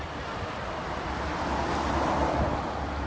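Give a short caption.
Road traffic.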